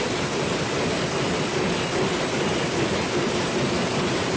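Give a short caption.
Heidelberg Speedmaster SX 74 five-unit sheetfed offset press running: a loud, steady mechanical clatter and rush that holds unchanged throughout.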